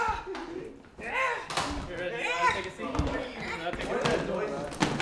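Indistinct voices in a room, broken by a few sharp thumps, the loudest near the end.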